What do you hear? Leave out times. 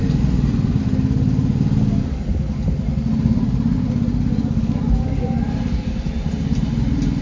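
Street ambience in a narrow lane dominated by a steady low engine rumble from a nearby motor vehicle running, with indistinct voices in the background.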